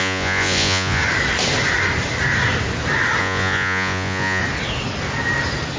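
Harsh bird calls repeating every half second or so, with two sharp knocks about a half and one and a half seconds in as the dog noses the wire-mesh rat trap.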